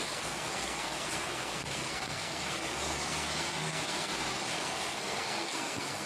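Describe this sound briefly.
Steady rain and wind over a wet street, with cars going by on the wet road as a low, shifting rumble.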